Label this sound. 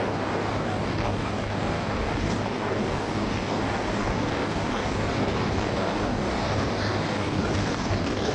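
motorboat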